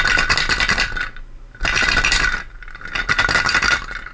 Sound effects > Other
I recorded this recently because I wanted some kind of sound that'd be similar to candies being shaken about in a gumball machine. And I had a bunch of pencil cap erasors and a half-plastic half-glass (I think?) box. Might want to see if I can do the same with some actual gumballs, though. Recorded in Audacity on Linux with a RODE NT1, going through a Behringer U-Phoria UM2. No post-processing was done.